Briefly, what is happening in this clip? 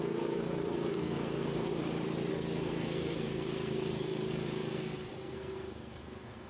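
Sharp knocks and clicks from landing a hooked goldfish into a small boat.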